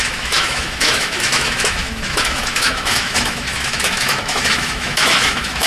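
A row of metal prayer wheels being spun by hand one after another, giving irregular clicks and knocks a few times a second as they turn, with a few louder knocks near the end.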